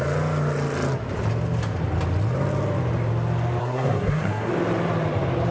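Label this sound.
race truck engine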